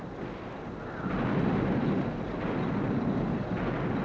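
Dense, continuous rumbling battle noise of tanks and shell bursts, getting louder about a second in.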